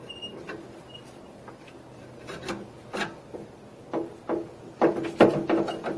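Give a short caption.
Metal parts clinking and knocking as they are handled and fitted by hand into a garden tractor's lift assembly.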